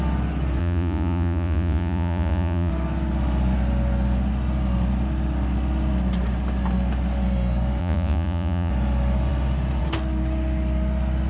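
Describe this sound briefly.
Wacker Neuson 901s skid-steer loader's 50 kW diesel engine running steadily under load, heard from inside the cab, with a whine that rises and falls in pitch as the loader works the dirt. A few short knocks and clanks come through.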